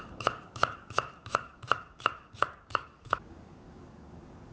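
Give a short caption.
A kitchen knife chopping carrot on a wooden cutting board, about eighteen quick, even chops.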